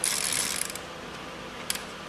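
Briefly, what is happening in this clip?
A hand socket ratchet clicking while the ignition coil hold-down bolts are tightened: a few clicks.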